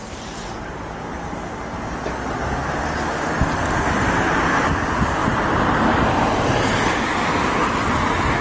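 Gatwick Express Class 387 Electrostar electric multiple unit approaching on the track, its running and wheel-on-rail noise growing steadily louder as it nears.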